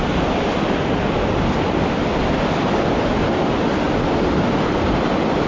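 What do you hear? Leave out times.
Small surf breaking and washing up a sandy beach, a steady wash that swells and eases as the waves come in, with wind rumbling on the microphone.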